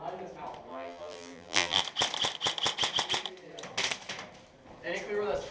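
Paintball marker gunfire: a rapid burst of about seven shots a second lasting nearly two seconds, with a steady high whine under it, then a few more shots about a second later.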